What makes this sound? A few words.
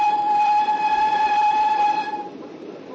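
steam whistle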